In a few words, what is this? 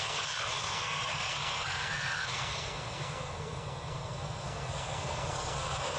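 aircraft engine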